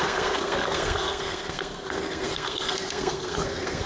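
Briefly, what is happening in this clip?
Giant Fathom mountain bike ridden along a dirt forest trail.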